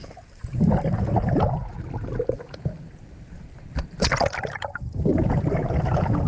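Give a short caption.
Underwater bubbling from a scuba diver's exhalations through the regulator.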